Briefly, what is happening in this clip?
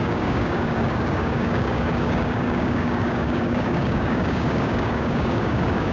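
Snowmobile running at trail speed with a dense rushing noise.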